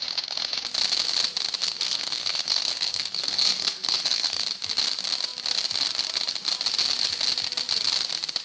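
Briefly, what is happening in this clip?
Ground fountain firework burning with a steady high hiss.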